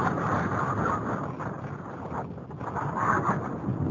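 Wind and airflow buffeting the onboard camera microphone of a radio-controlled glider flying in strong wind: a rough, gusting noise that dips about halfway through and swells again near the end.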